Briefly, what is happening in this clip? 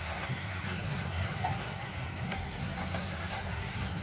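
Yanmar HS2000 sugarcane harvester's 187 hp engine running steadily under load while it cuts, chops and elevates standing cane.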